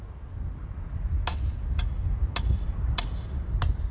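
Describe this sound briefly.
Wind buffeting an outdoor microphone, a low rumble that rises and falls.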